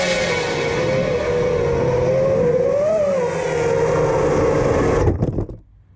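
Armattan Chameleon Ti 5-inch FPV quadcopter's T-Motor 2306 motors and props whining, the pitch wavering with the throttle and rising briefly about two and a half seconds in. The motors cut off suddenly about five seconds in.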